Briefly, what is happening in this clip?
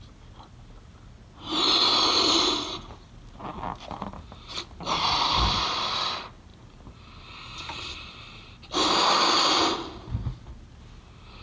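A person blowing up a rubber balloon by mouth.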